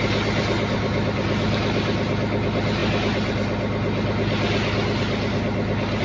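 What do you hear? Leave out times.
A boat's engine running steadily, a loud low drone heard on board.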